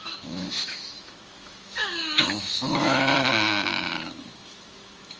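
Basenji growling and whining in protest at its sibling pawing at its tail: a short falling whine about two seconds in, then a wavering growl-whine lasting nearly two seconds.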